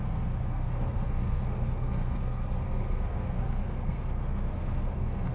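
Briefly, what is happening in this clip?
Cessna 172's piston engine running steadily at low power, heard from inside the cockpit as a deep, even drone.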